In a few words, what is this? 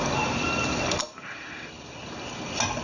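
hose clamp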